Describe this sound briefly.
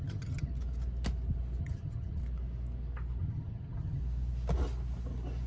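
Trading cards being handled: a few faint clicks and rustles over a steady low hum.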